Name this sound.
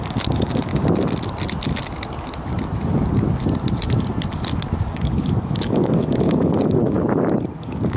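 wind noise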